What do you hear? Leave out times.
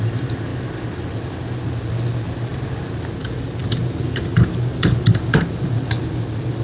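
Typing on a computer keyboard.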